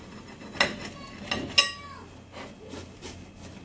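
A knife clinking against a glass cake plate while a cake is cut: three sharp clinks in the first two seconds, the last and loudest followed by a brief ringing tone.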